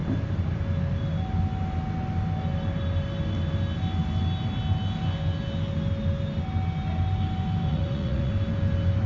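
KRL electric commuter train running, a steady heavy low rumble. Over it two steady notes, one higher and one lower, take turns about every second.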